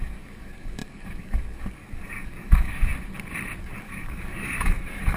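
Wind buffeting the microphone of a rider-worn action camera on a cantering polo pony, with irregular low thumps from the horse's stride and a few sharp clicks; the heaviest thump comes a little before halfway.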